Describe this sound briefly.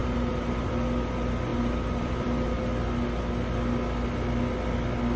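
2010 Trane XL15i heat pump outdoor unit with an Alliance scroll compressor, running in heat mode just after startup.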